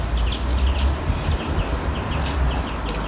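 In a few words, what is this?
bird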